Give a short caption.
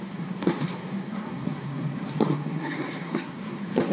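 Tennis balls struck back and forth by rackets in a baseline rally.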